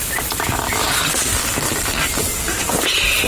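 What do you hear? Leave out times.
Grubs frying in a clay pan over a wood fire: a steady sizzling hiss.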